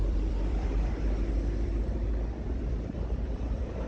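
Jet airliner taking off at a distance: a steady low rumble of its engines at takeoff thrust as it climbs away.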